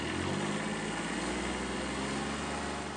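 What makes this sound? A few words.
buzz saw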